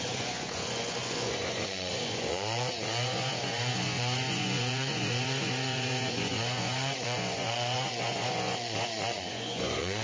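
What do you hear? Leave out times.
Two-stroke chainsaw engine running continuously, its pitch wavering up and down.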